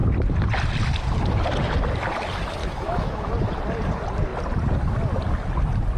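Wind buffeting the microphone in a heavy, uneven rumble, with water rushing and splashing against a kayak's hull as it sails across the wind.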